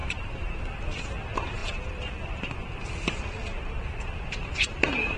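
A tennis ball struck with a racket right at the start, followed by fainter, sharp hits and bounces spaced a second or more apart, over a faint steady high-pitched whine.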